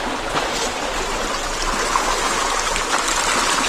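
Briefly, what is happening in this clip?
Steady rushing of a fast, shallow river running over stones.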